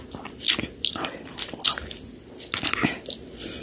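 A person chewing a mouthful of stir-fried rice noodles with shrimp and vegetables close to the microphone: irregular short, wet mouth clicks and smacks, the loudest just under two seconds in.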